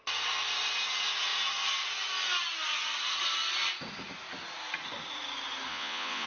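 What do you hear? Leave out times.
A power saw cuts through a 2x4 and spins down with falling pitch. Later a cordless driver drives screws into the wood framing in several short bursts, with a quiet pause between them.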